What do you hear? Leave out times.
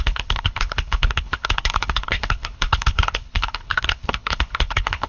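Stock Mistel MD600 split Alice-layout mechanical keyboard with Gateron Silver linear switches and OEM-profile ABS keycaps, typed on continuously.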